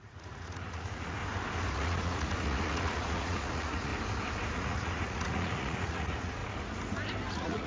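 Steady outdoor road traffic noise from cars, fading in from silence over the first second. Voices of people start to come through near the end.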